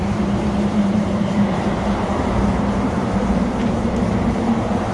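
A steady, fairly loud mechanical drone, a large engine or machine running with a constant low hum.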